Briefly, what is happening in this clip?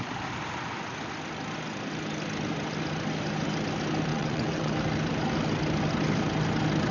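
Grey Ferguson TE20 ('Grey Fergie') tractor engine running steadily under load while pulling a mounted plough.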